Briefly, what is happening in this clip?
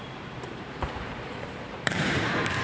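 Volleyball drill in an echoing gymnasium: several sharp slaps of the ball off hands and the hardwood floor.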